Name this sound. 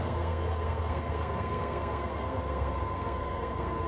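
van engine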